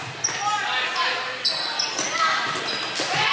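Indoor volleyball rally: a volleyball being struck, with a few short high squeaks around one and a half seconds in, over players' and spectators' voices echoing in a large gym.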